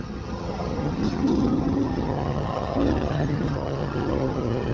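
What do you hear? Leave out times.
Yamaha YZ250 two-stroke single-cylinder dirt bike engine under riding, its revs rising and falling again and again with the throttle and gear changes.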